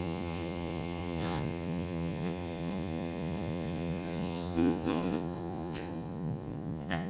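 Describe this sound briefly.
Hot air rework station blowing steadily over a circuit board while a shorted component is heated off, with a few sharp clicks of metal tweezers.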